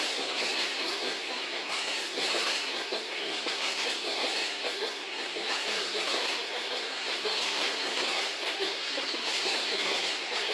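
Koki container flatcars of a freight train rolling past, their wheels making a steady noise on the rails.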